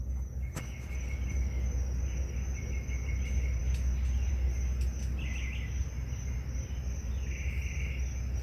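Crickets and other insects trilling steadily, with a few patches of louder chirping coming and going, over a constant low hum.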